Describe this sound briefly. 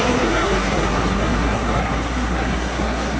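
Heavy trucks driving past: diesel engines running over loud tyre and road noise.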